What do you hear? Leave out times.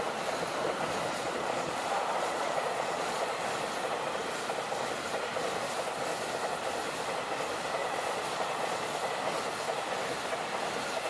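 Open-top freight wagons of a long freight train rolling past close by: a steady, loud rumble and rush of steel wheels on rails, with the clack of wheels over rail joints.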